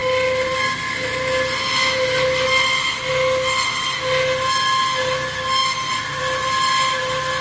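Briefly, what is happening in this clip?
COSEN C-520-NC automatic band saw running as it cuts steel shafting: a steady mechanical hum with a high whine.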